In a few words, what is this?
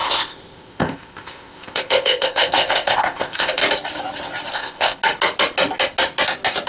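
spoon in bowl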